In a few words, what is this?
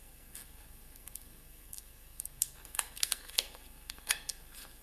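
phone handling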